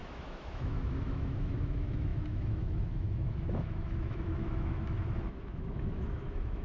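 Low wind rumble on an action camera's microphone while cycling, with a faint steady hum running through the middle.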